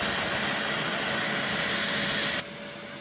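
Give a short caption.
A shop vac running with a steady rushing hiss, sucking up the water pooled in the dishwasher's gray plastic base well, the water that made the dishwasher sense a leak and throw its E1 error.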